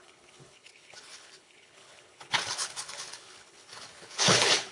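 Handling noise as a model starship is taken out of its box and moved onto a wooden tabletop. It is quiet at first, then rubs and scrapes begin about halfway through, with one louder, brief scrape near the end.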